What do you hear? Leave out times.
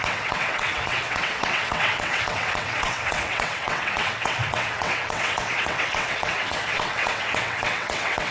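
Audience applause in a lecture hall.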